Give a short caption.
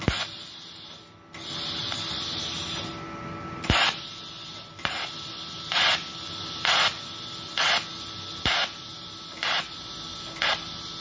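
Multipro TIG 200A-SA inverter TIG welder's arc hissing on stainless steel in four runs.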